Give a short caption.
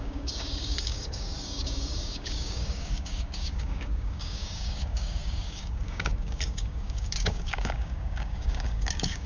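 Aerosol spray-paint can hissing in long bursts with brief pauses as graffiti letters are sketched, over a steady low rumble.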